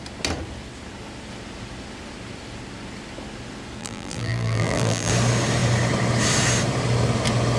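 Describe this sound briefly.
Tailor's hose-fed steam iron in use on suit fabric.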